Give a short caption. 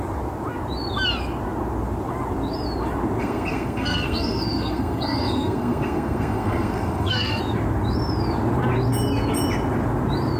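Small birds chirping and twittering, many short high calls one after another, over a low steady rumble.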